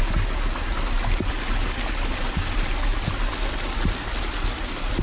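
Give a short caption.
Small stream running over moss-covered rocks in little cascades: a steady rush of water.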